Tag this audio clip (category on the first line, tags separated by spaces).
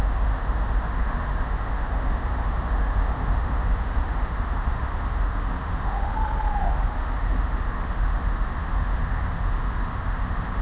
Soundscapes > Nature
meadow soundscape natural-soundscape phenological-recording alice-holt-forest raspberry-pi nature field-recording